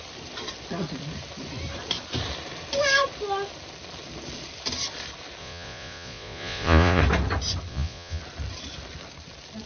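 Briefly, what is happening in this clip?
Food sizzling and frying in a pan while it is stirred, with short scraping clicks and knocks of the spoon against the pan.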